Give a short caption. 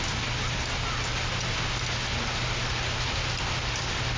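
Steady hiss of rain falling on a hard surface, with a low steady hum underneath. Scattered faint small clicks come from motorcycle drum-brake shoes being worked onto the backing plate.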